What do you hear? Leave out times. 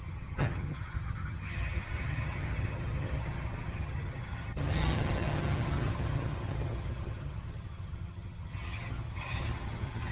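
Old 1962 Ford F-350 truck engine running at a steady idle.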